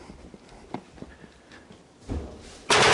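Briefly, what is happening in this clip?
Gunfire.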